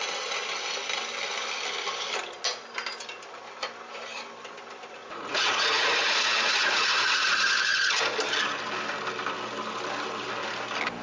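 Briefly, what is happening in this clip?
A vertical bandsaw cutting a metal plate.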